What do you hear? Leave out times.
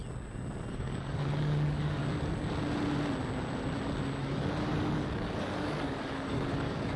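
A model airplane's motor and propeller run loud with a thin steady high whine.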